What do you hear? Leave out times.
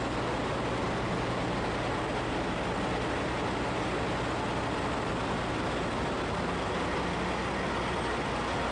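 Idling diesel engines of heavy semi trucks, a steady low engine sound that runs on evenly without change.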